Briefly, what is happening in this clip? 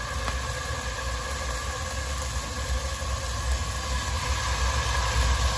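Pork patties sizzling in hot oil in a nonstick pan, over a steady hum.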